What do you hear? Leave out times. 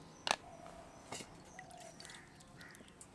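Whole spices (cumin, fennel seed and dried red chillies) being ground on a grooved stone slab with a stone roller.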